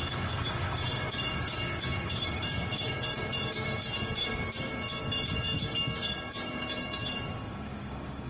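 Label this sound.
crossing bell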